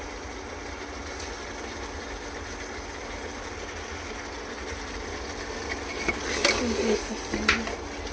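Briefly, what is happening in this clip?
Mutton sizzling as it fries in oil in a pot, stirred with a spoon that scrapes and knocks against the pot. The stirring comes in two spells.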